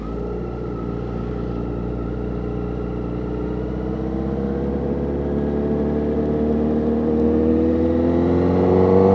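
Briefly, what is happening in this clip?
2012 Honda CBR1000RR's inline-four engine through an SC Project aftermarket exhaust, heard from the rider's seat and described as raspy.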